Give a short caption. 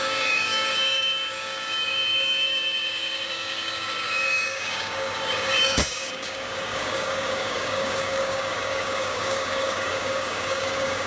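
Spindle moulder (shaper) running with a steady hum.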